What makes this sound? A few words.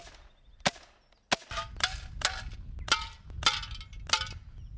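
air rifle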